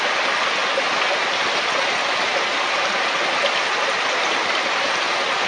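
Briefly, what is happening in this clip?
A stream running with a steady rush of water.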